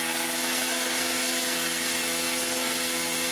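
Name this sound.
hydraulic pump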